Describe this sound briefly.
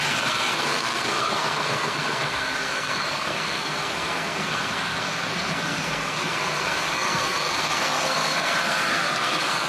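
Model trains running on track: a steady rolling rattle from the wheels and motors of the Rapido F40PH locomotive and its passenger cars.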